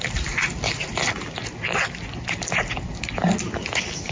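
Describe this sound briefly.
Cat biting and chewing a small fresh raw fish, in irregular sharp crunches and clicks.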